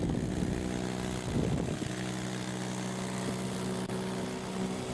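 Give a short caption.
Kikker 5150 Hardknock bobber motorcycles running on the road, the engine note held fairly steady and shifting in pitch a few times.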